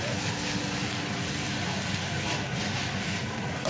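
Shrimp and bell peppers frying in a ceramic non-stick frying pan with a steady sizzle. Near the end there is one sharp knock as the pan is tossed against the cooktop.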